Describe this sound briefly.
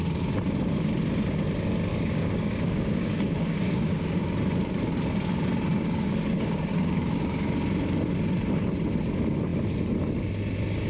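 Motorcycle engine running steadily while being ridden, with a constant low drone.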